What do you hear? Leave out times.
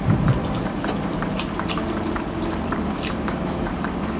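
Close-miked wet mouth sounds of eating: chewing and lip smacks from saucy pork ribs and pineapple braised in coconut milk, eaten by hand.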